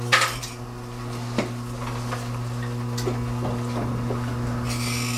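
Electric dental chair motor humming steadily as the backrest raises the reclined patient to sitting. A few light clicks sound over it, and there is a short hiss near the end.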